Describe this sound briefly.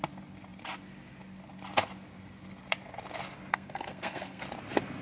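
Scissors cutting a thin plastic sheet: a quiet, irregular series of snips and crisp clicks as the blades close.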